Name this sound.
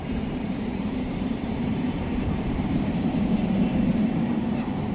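tram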